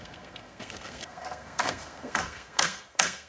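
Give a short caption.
Scattered knocks and scraping of timber being handled: a new wooden garage door frame post being set in place against brickwork.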